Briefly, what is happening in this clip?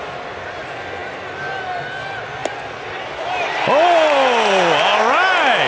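Ballpark crowd murmur.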